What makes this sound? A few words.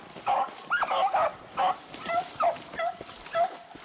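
beagle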